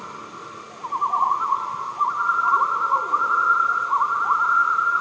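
Several common loons calling together in a dense, quavering tremolo chorus that swells after about a second and carries on, with one lower gliding call near the middle.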